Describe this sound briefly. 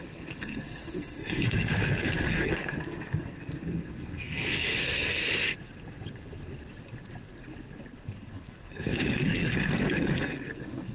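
Scuba regulator breathing underwater.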